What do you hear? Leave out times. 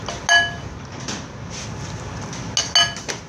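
Metal ladle clinking against an aluminium pot and a ceramic bowl as rice gruel is ladled out.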